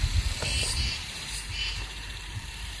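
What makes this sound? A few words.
insects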